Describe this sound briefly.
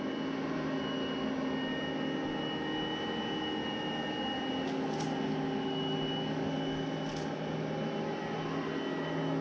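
Oreck upright vacuum cleaner running steadily with a whine, with scattered clicks and crackles as crunchy debris is sucked up off a rug.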